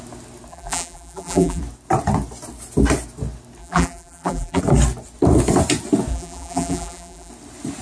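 A golden retriever puppy and a cat scuffling on a tile floor: a run of irregular thumps and scrabbling paws, loudest about five seconds in.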